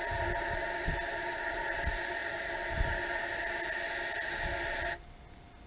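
Compressed-air blow gun blowing a steady hiss with whistling tones in it, lasting about five seconds and cutting off suddenly. The air is driven backwards through the cooling circuit of a Yamaha F60 four-stroke outboard to purge the water from it.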